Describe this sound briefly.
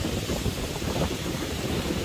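Strong wind buffeting the microphone, a dense, gusting rumble, with the hiss of surf and rain beneath it.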